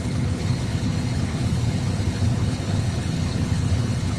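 Steady low rumble of Airbus A320 engine and airflow noise at climb thrust, as reproduced in a flight simulator cockpit.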